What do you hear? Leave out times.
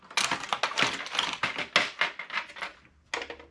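Rapid clicking and clattering of plastic and metal as a VCR's circuit board is worked loose with pliers and pulled off its plastic chassis. A dense run of clicks comes first.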